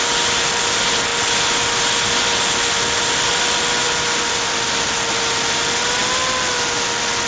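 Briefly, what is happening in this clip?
Electric motor and propeller whine of an FPV aircraft heard from its onboard camera, a steady pitched hum over wind rush.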